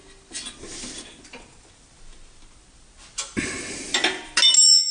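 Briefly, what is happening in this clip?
Steel combination wrench clinking against the locking nut on a riding mower's deck-leveling rod as the nut is tightened.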